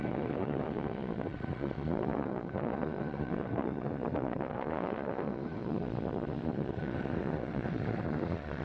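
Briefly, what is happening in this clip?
Boeing 777-300ER's two GE90 turbofan engines at takeoff thrust during the takeoff roll: a steady, loud jet noise with a faint steady whine running through it.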